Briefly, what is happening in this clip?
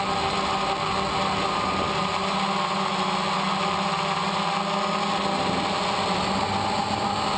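DJI Phantom quadcopter's electric motors and propellers running in flight, a steady whine and hum whose pitch wavers slightly as it manoeuvres, heard close up from a GoPro mounted on the drone.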